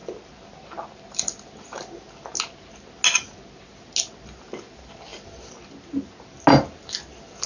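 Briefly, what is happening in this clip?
Close-up eating sounds: chewing with wet mouth clicks and smacks, and a fork clinking against a metal pan.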